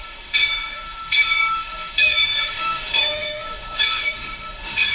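Steam locomotive's bell ringing in even strokes, a little under one a second, as the engine pulls into the station. There is a short hiss of steam about three seconds in.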